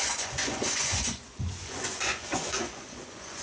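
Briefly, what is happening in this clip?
Kitchen handling sounds as a spoon is fetched: scattered clinks and knocks of utensils and crockery with some rustling.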